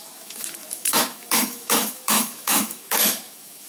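A stone knocked repeatedly against a child's plastic bicycle, six even sharp knocks about two and a half a second, starting about a second in and stopping after about three seconds: a toddler hammering at the bike in pretend repair.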